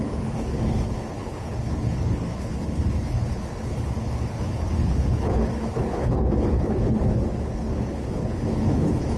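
Thunder rumbling continuously in a severe thunderstorm, with rain falling; a louder, sharper peal comes about two-thirds of the way through.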